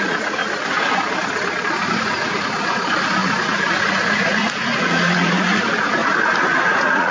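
Vehicle engine idling, a steady running hum that grows a little louder in the second half, with a short low rising sound about four and a half seconds in.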